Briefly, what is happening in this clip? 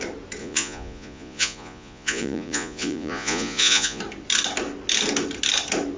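Ratcheting T-handle tap wrench clicking in quick, irregular runs as a number three (bottoming) tap is worked back and forth to clean out the bottom of a tapped hole in a shaft end.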